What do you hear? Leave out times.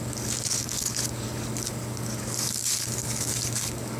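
Fingertips brushing and rubbing through the petals of a fresh flower bouquet of carnations and papery statice, giving soft, crisp rustling and crinkling in short, irregular bursts.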